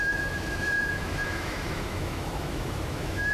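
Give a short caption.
A performer's improvised mouth whistling in a sound-poetry duet.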